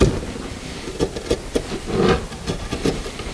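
Knife cutting and peeling a strip of old nylon skin off a wooden kayak cockpit coaming: scraping and rubbing with scattered small clicks, and one sharp click just after the start. The scraping stops abruptly near the end.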